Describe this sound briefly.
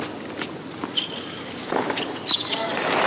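Tennis rallies on a hard court.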